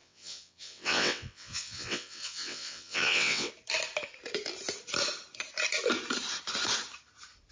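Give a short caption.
Hands handling a blue strawberry-shaped plastic container and working at its green lid, making irregular plastic crackling and crunching with several sharp, louder cracks.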